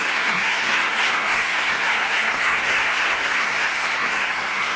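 Large audience applauding, a dense, steady clapping that holds at the same level throughout.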